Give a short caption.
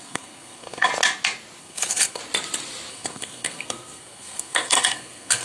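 Light clicks and taps in scattered clusters as milk-soaked petit-beurre biscuits are dipped in a plate of milk and set down in rows in a glass baking dish.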